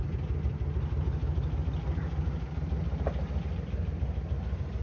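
1952 Willys M38A1 Jeep's engine idling steadily right after being started, an even low rumble.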